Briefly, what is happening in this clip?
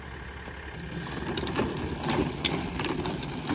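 Steady low car engine hum heard from inside the cabin.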